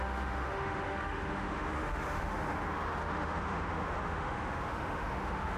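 A car driving along a road: a steady low rumble of engine and tyre noise on asphalt.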